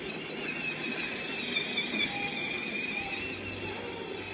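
Battery-powered Thomas the Tank Engine ride-on toy train running along its track: a steady, slightly wavering whine from its electric motor and gears over the rumble of its wheels.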